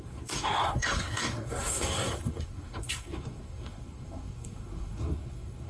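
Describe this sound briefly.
Chopsticks clicking and scraping against a foil-lined tray and dishes in scattered bursts, picking up small leftover bits of noodles, with chewing between.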